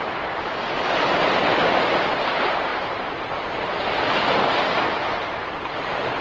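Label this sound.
waves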